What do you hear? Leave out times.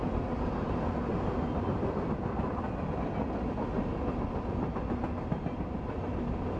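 Coal train hopper cars rolling past, steel wheels running on the rails in a steady rumble with ringing tones.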